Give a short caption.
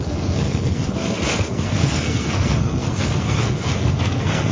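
Wind rumbling on a phone's microphone, a steady low noise with some rustle as the phone is handled.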